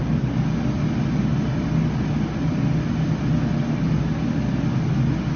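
Steady low mechanical hum and rush of machinery running, even throughout with no clear rhythm.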